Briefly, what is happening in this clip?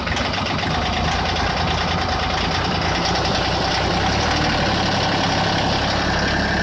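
LS compact tractor's diesel engine running rough at idle just after a cold start, loud and steady.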